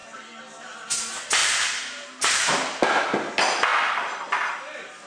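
A series of loud, sharp cracking hits, irregularly spaced, each dying away quickly; they begin about a second in after faint steady tones.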